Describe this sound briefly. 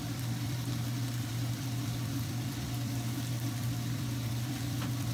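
Beef cubes sizzling in a frying pan over a strong, steady low hum, with a few sharp clicks.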